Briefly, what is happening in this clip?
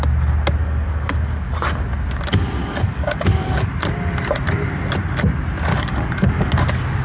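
Electric power seat motor running in short stretches as the seat switch is worked, with clicks from the switch and seat trim, over a low steady hum.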